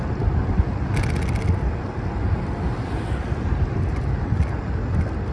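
Wind noise rumbling on the microphone of a moving rider, with a brief run of fast clicking about half a second in.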